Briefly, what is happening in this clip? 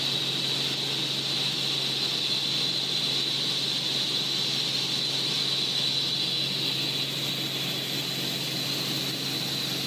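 Helicopter engine and rotor noise in flight, heard from inside the cabin: a steady, unchanging loud drone with a low hum and a high whine over it.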